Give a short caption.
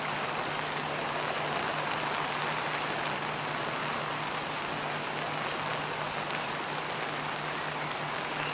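Steady rain falling, an even, continuous hiss of drops, with a faint low steady hum underneath.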